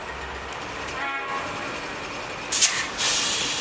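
NR class diesel-electric locomotives idling while standing, with a steady low rumble. About a second in there is a brief high tone, and near three seconds a short, loud hiss.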